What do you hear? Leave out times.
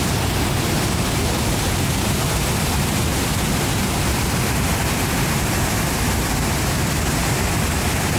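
Waterfall pouring over a stone weir into a pool, a steady, dense rush of falling and churning water.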